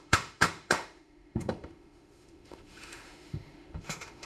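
Quick hammer taps on the metal rivet-tool base to knock out the leftover nails: four sharp strikes in the first second, about three a second. A clunk follows, then light metallic clinks of nails and plates.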